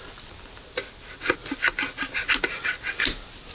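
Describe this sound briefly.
Motorcycle clutch parts being handled and fitted by hand: scattered metal clicks and clinks of clutch plates, hub and pressure plate.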